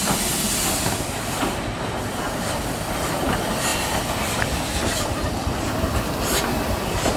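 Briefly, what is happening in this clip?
Beyer Peacock 2-4-0 tank engine No.4 Loch running slowly past.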